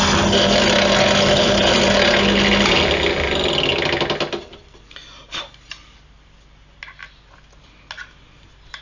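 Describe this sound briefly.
Pedestal drill press running.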